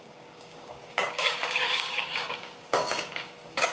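Bitter gourd pieces sizzling as they deep-fry in hot oil on high flame. They are stirred in the pan a few times, with scraping clatter about a second in and short strokes again near the end.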